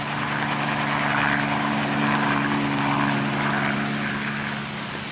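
Helicopter engine and rotor running steadily, heard from inside the cabin: an even drone with several low tones held at a constant pitch.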